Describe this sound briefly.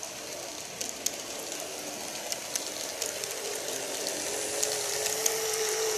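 Model electric train running close by: the whine of its motor and the clicking of its wheels over the track joints grow louder as it approaches.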